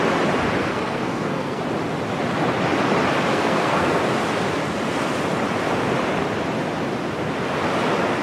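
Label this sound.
ocean waves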